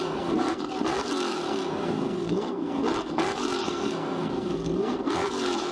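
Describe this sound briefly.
1994 Chevrolet Corvette ZR-1's LT5 5.7-litre DOHC V8 running and being revved again and again, the revs rising and falling repeatedly, heard from behind at the quad exhaust tips.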